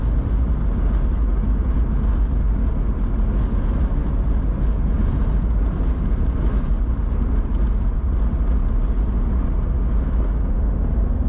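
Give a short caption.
Car's road and engine noise heard inside the cabin while driving, a steady low rumble with tyres running on wet pavement.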